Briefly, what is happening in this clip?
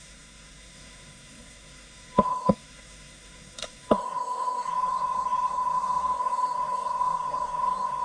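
A steady test tone from a signal generator, received by the Murphy CBH1500 CB base station and played through its loudspeaker, cutting out and back in several times with a click at each change as the squelch preset is turned: the squelch closing and opening.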